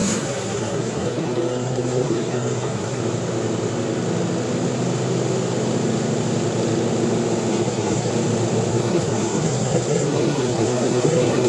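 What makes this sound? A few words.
lawn mower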